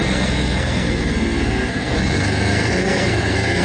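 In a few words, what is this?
jet ski engine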